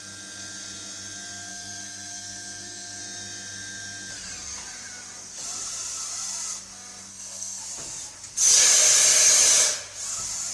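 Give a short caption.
Mazak FJV 25 vertical machining center working through a demonstration cycle.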